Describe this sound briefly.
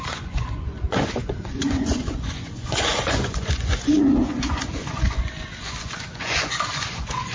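Dry wooden sticks knocking and clattering as they are picked up, handled and dropped, a series of irregular sharp knocks.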